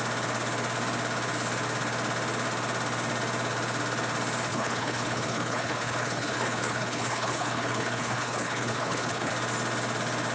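8mm film projector running: a steady mechanical whirr and clatter of the motor and film transport, with a constant low hum.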